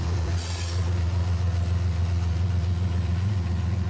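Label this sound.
diesel locomotive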